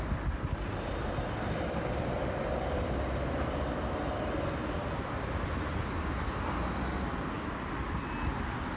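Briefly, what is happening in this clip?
Street traffic: a steady wash of passing cars and buses.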